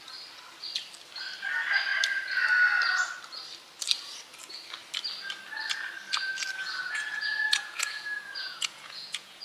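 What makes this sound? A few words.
rooster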